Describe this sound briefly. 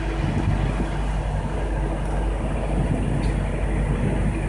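Idling diesel truck engine.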